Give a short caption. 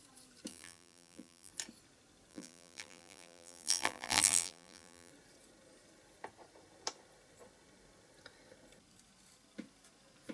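Small metal and plastic toy-car parts clicking, tapping and scraping as a diecast model is taken apart with a screwdriver.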